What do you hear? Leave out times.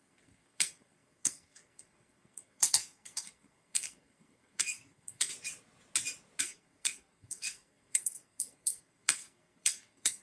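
Eating at close range.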